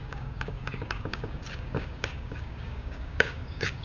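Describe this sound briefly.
Metal spoon mashing cooked purple yam on a ceramic plate.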